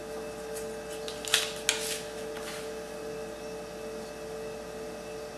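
Plastic ruler set down on folded cardstock on a cutting mat: two short light taps with a brief paper rustle about one and a half seconds in, over a faint steady hum.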